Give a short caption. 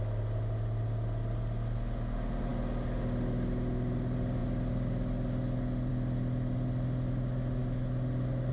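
Cessna 182 Skylane's piston engine and propeller at takeoff power during the takeoff and initial climb: a loud steady drone.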